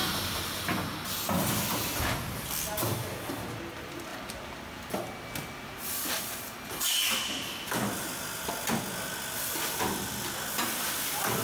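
Rice vacuum packing machine running, its pneumatic cylinders and mechanism clacking irregularly. A loud hiss of released air comes about seven seconds in.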